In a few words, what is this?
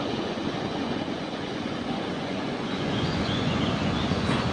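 ambient noise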